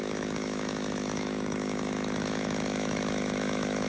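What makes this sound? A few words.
chainsaw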